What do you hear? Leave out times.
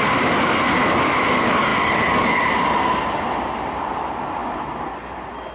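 Tokaido Shinkansen bullet train running through a station at speed without stopping.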